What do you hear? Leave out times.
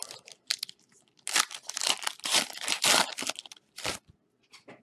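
Trading-card pack wrappers being torn open and the cards inside handled: scattered crackles and small clicks.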